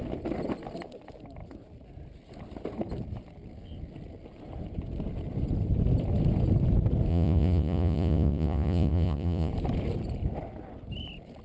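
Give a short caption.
Downhill mountain bike descending a rough dirt and stone track at speed: tyres rolling and skidding over the dirt and the bike rattling over bumps, with wind rumble on the microphone that swells and dips with speed.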